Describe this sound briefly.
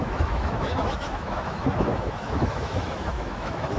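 Steady low rumble of engine and road noise heard from inside a moving passenger vehicle.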